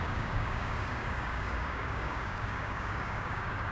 Petroleumhavenweg, Amsterdam, Nederland - Wasted Sound Alkion
With the wasted sounds project I am searching for sounds that are unheard or considered as noise.
Noord-Holland, Nederland, 6 November 2019